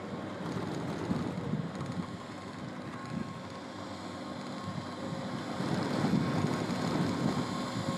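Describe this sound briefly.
Doppelmayr detachable chairlift in motion: the haul rope and chair running over tower sheave wheels with a rumble and repeated clacking.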